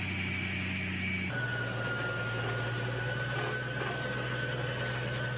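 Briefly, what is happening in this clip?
Engines of a John Deere forage harvester and the tractors beside it running steadily under load while chopping corn silage.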